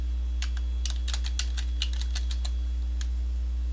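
Computer keyboard being typed on: a string of quick, irregular key clicks as a word is entered, over a steady low hum.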